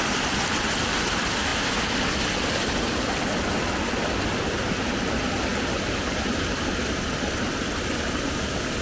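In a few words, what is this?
weir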